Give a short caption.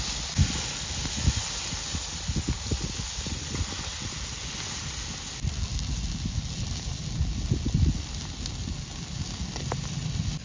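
Seasoned shrimp sizzling on a barbecue grill, a steady hiss.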